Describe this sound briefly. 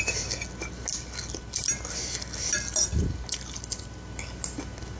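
Metal spoon and fork scraping and clinking on a plate, gathering up the last grains of fried rice: many short scrapes and clinks.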